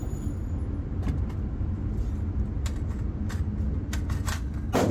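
Sharp metallic clicks of an AR-style rifle being handled and readied, over a steady low rumble. About five seconds in comes a single loud bang, the loudest sound.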